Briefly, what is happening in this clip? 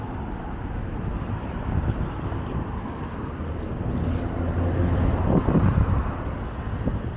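City street traffic.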